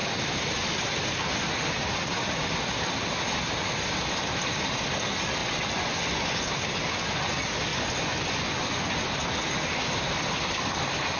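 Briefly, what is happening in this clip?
Indian Railways goods train of covered boxcar wagons running past at speed: a steady, loud rush of steel wheels on the rails.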